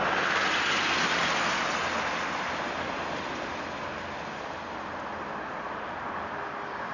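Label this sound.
train and traffic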